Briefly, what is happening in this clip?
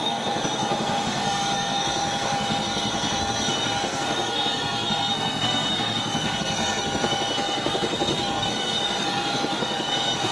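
Boeing CH-47 Chinook tandem-rotor helicopter going past, its roar sweeping in pitch and slowly fading.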